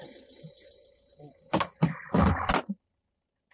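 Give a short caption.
Sharp cracks, snaps and crunches of hard plastic and wrapped biscuit packets being crushed under a car tyre, in short bursts broken by sudden silences.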